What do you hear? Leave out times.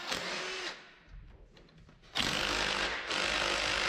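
Impact wrench backing out the 8 mm rocker arm bolts on an LS 6.0 V8's cylinder heads: a few short bursts.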